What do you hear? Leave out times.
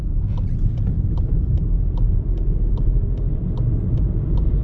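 Volkswagen Polo driving in town, heard from inside the cabin.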